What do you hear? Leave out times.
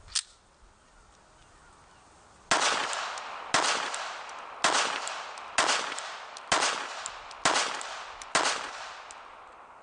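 Mauser Model 1914 pistol in .32 ACP fired in two strings.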